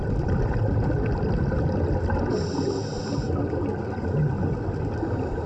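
Underwater sound of a scuba diver breathing through a regulator: a steady bubbling, crackling rumble of water and exhaust bubbles, with a hiss of about a second some two and a half seconds in.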